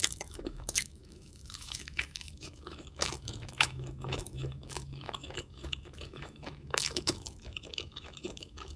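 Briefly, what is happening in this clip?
Close-miked chewing and crunching of a beef cheeseburger, with sharp crunchy crackles coming irregularly throughout.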